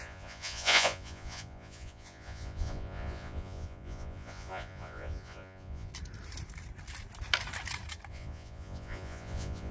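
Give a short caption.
Longswords clashing in sparring: a series of sharp blade-on-blade strikes and knocks at irregular intervals, over a steady low rumble of wind on the microphone.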